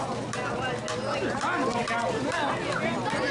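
A run of sharp clicks, about two a second at first and then quicker and uneven, over faint background chatter.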